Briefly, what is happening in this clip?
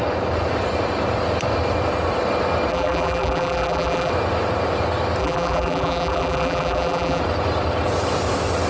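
Diesel locomotive of an Amtrak passenger train standing at the platform, its engine running steadily at idle.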